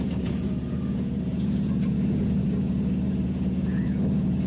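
Steady low background hum, with a short click near the end.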